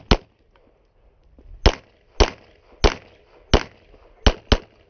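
Glock 34 9mm pistol firing eight shots. The first two come as a quick pair, then four single shots well over half a second apart, then another quick pair near the end.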